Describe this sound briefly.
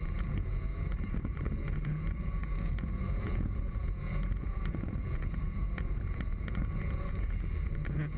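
Segway personal transporter riding over a bumpy dirt forest track, heard from the rider's camera: a steady low rumble with wind noise on the microphone and a constant high whine.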